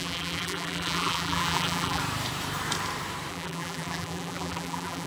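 Steady outdoor background rush with a low hum, swelling for a second or so about a second in, with a few faint clicks.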